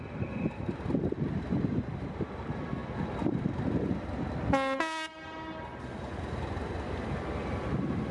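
Class 207 diesel-electric multiple unit's English Electric diesel engine running with a steady rumble, and a short horn blast of about half a second about four and a half seconds in.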